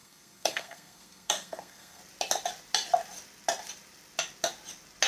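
Steel spoon knocking and scraping against the rim of a steel pot as thick boiled, mashed vegetables are scraped out into a frying pan: a quick series of sharp clinks at uneven intervals, one or two a second.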